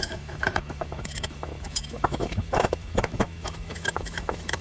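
Irregular light metallic clicks and clinks of a wrench working the bolt of a crankshaft installer tool, pulling the crankshaft into its main bearing as the two-stroke crankcase halves are drawn together.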